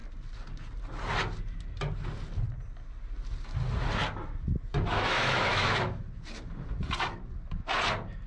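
Hand-sanding a polyester body-filler patch on a Mercedes truck cab panel with a sandpaper-wrapped wooden block: a handful of irregular rasping strokes, the longest and loudest about five seconds in.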